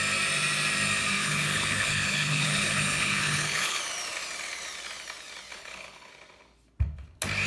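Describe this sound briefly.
Rotary car polisher with a foam pad running on clear coat.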